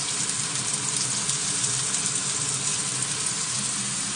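Onions, ginger and tomatoes sautéing in a stainless steel saucepan: a steady sizzle.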